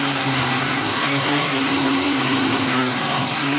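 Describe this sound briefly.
Small 48.6cc petrol engine of a mini garden tiller running at high speed while its six rotary tines churn the soil.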